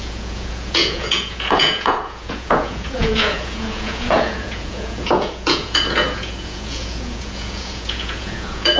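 Metal spoons clinking and scraping against ceramic bowls: a scattered series of separate clinks while filling is scooped into balloons to make stress balls. A voice is heard briefly near the end.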